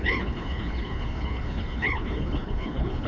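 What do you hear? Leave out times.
A bird calling outdoors.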